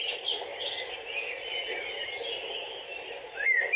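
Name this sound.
songbird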